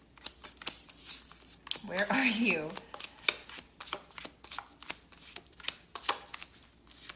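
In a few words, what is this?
playing cards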